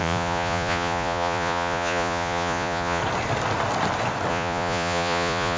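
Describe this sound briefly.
Train running on track, a steady noise.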